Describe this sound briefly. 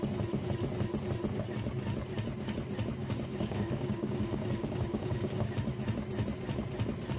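A LEGO EV3 motor shaking a plastic sorter, a steady fast rattle of LEGO frames and pin connectors jostling in the trays as they are sieved through graded holes.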